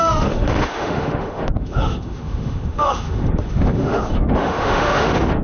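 Wind rushing and buffeting the microphone as the riders of a SlingShot ride swing through the air. Over it, a laugh at the start and a few short yelps from the riders.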